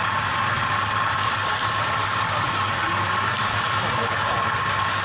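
Wood lathe running with a steady motor hum while a hand-held scraper cuts inside a spinning wooden vessel, the cutting noise coming and going as the tool bites.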